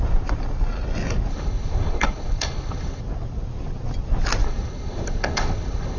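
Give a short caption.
Oil filter cutter's pointed cutting wheel scoring the steel canister of a spin-on oil filter as the canister is turned round by hand.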